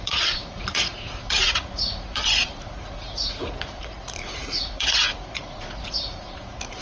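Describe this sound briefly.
Metal spoon and fork scraping and clinking against a ceramic plate as rice and stir-fry are pushed together and scooped up, in many short, irregular strokes.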